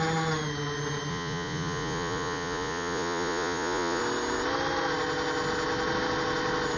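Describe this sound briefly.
Small drone's electric motors and propellers whining steadily, the pitch of the whine rising and falling with the throttle.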